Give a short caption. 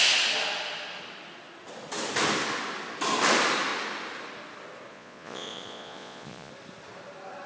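A squash rally: the ball is smacked by racquets and hits the court walls in a series of sharp cracks, each ringing out in the hard-walled court.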